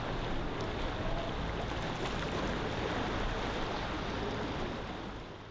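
Small sea waves washing over rocks at the shoreline, a steady rushing noise with a low rumble underneath, fading out near the end.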